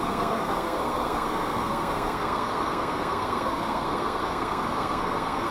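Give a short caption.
Steady road and tyre noise inside a moving car, picked up by a windshield-mounted dash camera's built-in microphone: an even hiss with no clear engine note.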